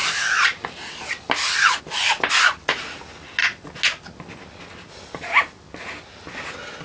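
A hand rubbing over glue-soaked fabric on a plywood board to smooth it and spread the glue, a run of short swishing strokes with faint sliding squeaks. Two sharp clicks come about three and a half seconds in.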